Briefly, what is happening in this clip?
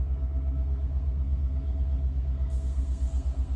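Diesel locomotives on a freight train passing close by, their engines giving a heavy, steady rumble.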